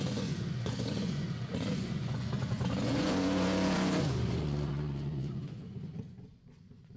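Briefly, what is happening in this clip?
Heavily modified 670cc Harbor Freight V-twin in a dragster, running and revved again and again.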